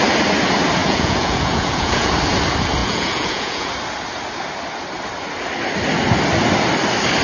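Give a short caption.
Sea waves breaking over rocks and washing up a sandy shore.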